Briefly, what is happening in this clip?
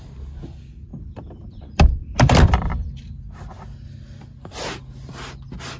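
Small hand brush scrubbing van floor carpet and a plastic seat rail in a quick series of short scraping strokes, over a steady low hum.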